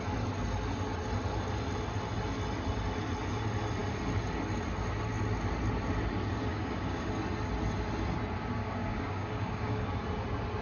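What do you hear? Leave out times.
Proto-Trak CNC lathe running steadily with the spindle turning: a continuous machine hum with a few steady tones. The threading tool is taking light spring passes over an almost finished ACME thread, letting tool and part deflection clear out.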